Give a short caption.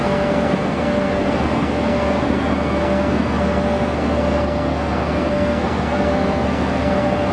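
Israel Railways double-deck electric train at the platform, its electrical equipment running with a steady hum and a constant whine that never changes.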